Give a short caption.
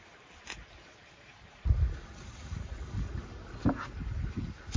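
Wooden pestle pounding rosemary in a wooden mortar.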